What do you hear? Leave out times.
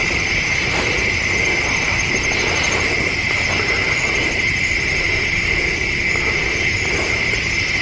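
Steady, unbroken high chirring of a night insect chorus.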